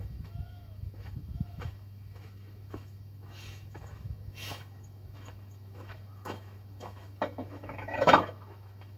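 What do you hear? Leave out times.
Animal calls from livestock or fowl.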